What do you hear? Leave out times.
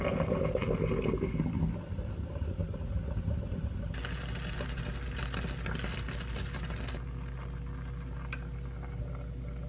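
A pot of water boiling under a glass lid, with clinks and knocks of the lid and of cabbage leaves being put into the pot.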